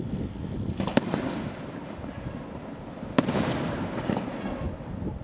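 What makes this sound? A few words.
fireworks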